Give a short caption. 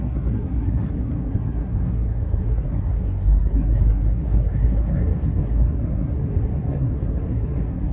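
Outdoor market background: a steady low rumble with a faint hum, with indistinct voices underneath.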